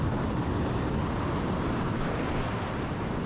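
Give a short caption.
Small ocean waves breaking and washing up the beach in a steady rushing hiss, with wind buffeting the microphone.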